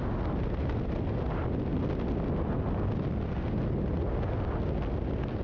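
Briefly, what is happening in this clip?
Loud, steady rush of freefall wind over the camera microphone.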